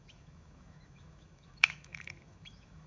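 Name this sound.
clam shell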